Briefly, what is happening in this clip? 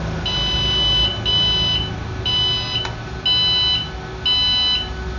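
Ki-Power online UPS beeping as it starts up after its on button is pressed.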